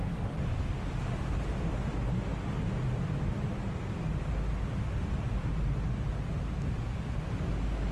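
Steady, low rushing of surf and wind, with no distinct events.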